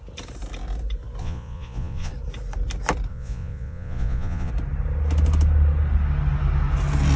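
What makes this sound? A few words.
car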